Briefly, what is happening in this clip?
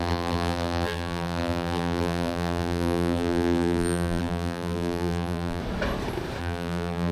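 Evening rush-hour road traffic heard from a moving bicycle: motorcycle and car engines passing, over a steady low rumble.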